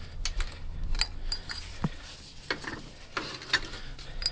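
Irregular metal clicks and rattles from a flatbed trailer's sliding strap winches and bungee hooks as a bungee cord is hooked on across the winches.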